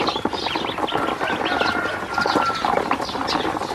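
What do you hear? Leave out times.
A group of ducklings peeping constantly in short, high chirps, with many small clicks from them moving and pecking in a plastic tub.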